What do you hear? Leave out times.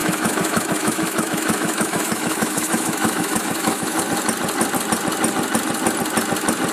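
1940 Briggs & Stratton WI single-cylinder engine running steadily at a slow idle.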